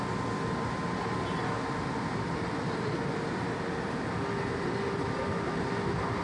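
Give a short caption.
São Paulo Metro Line 1 train standing at the platform, its on-board equipment running with a steady hum and hiss and a few faint held tones.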